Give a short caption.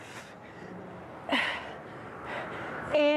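A woman breathing hard through ab crunches: sharp breathy exhales, and two short effort sounds held on one steady pitch.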